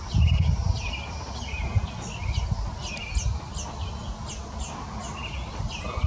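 Western bluebird fledgling begging with many short, high chirps as the female feeds it, some notes sliding downward. Low rumbles on the microphone about half a second in and near the end.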